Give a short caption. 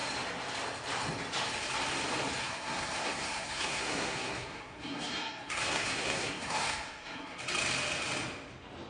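Hand-held power tools running against the top edge of a fibreglass boat hull: a steady rasping noise with a faint motor whine, dipping briefly a few times as the tools ease off.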